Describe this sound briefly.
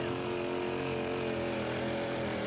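Pro stock diesel pulling truck's turbocharged diesel engine held at full throttle under heavy load while pulling the sled.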